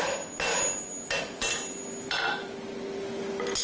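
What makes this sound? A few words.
hammer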